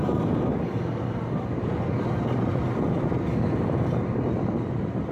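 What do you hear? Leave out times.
Toyota Premio car driving on a highway at over 160 km/h: a steady, dense rumble of running noise, heaviest in the low end.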